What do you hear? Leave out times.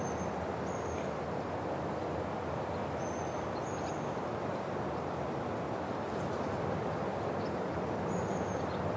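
Wind blowing steadily through pine trees, an even soft rush.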